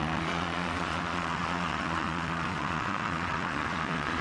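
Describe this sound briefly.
Heavy road traffic passing close by: diesel engines of lorries and a farm tractor running under way, with steady tyre and traffic noise.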